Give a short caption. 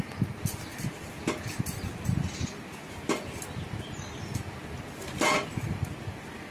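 Scattered light knocks and clinks of small household items being handled.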